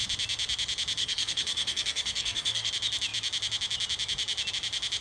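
Insects trilling in a steady, fast, even pulse that does not let up.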